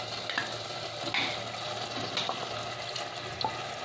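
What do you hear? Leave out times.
Vegetable gravy sizzling steadily in a clay pot, with scattered sharp clicks and taps of a spoon against a steel bowl as boiled penne pasta is scraped into the pot.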